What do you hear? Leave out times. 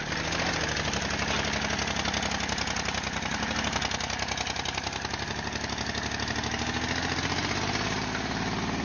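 Kubota L2201 DT compact tractor's diesel engine running while it pulls a disc plow through soil.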